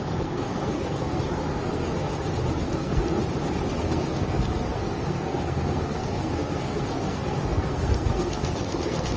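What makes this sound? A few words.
marker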